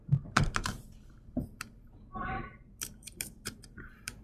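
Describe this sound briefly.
A needle picking and scraping at a brittle dalgona sugar candy: irregular sharp clicks and ticks, sometimes in quick clusters, with quiet gaps between.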